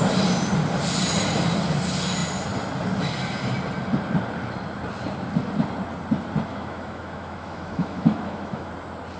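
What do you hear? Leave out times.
KiHa 110-series diesel railcar set passing with its diesel engines running and a high wheel squeal over the station pointwork. The sound fades as it moves away.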